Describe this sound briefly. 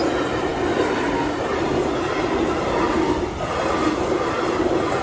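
Freight train wagons rolling past at speed, a steady loud rumble with the clatter of wheels running over the rails.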